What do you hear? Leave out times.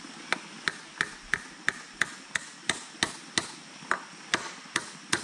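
Sharp knocks of a bamboo stake being hammered into waterlogged mud.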